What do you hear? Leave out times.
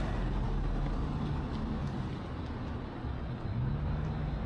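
Road traffic.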